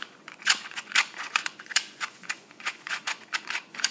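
YJ GuanPo 2x2 plastic speed cube being turned rapidly in the hands: a fast, irregular run of sharp plastic clicks, about five a second, as the layers snap round, kind of loud.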